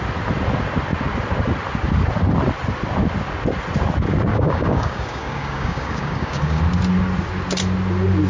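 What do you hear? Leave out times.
Handling noise from a wooden Mini Plus beehive being worked, with wind buffeting the microphone: irregular rumbling and knocks, with a few sharp clicks of wood on wood.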